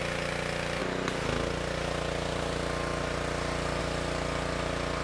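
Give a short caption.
Small 187 cc Honda engine of a gas pressure washer pull-started.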